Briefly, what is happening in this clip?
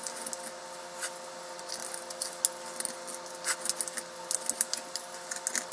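Carving knife paring shavings from a wooden spoon blank by hand: an irregular run of short scraping cuts and light clicks of the blade on the wood.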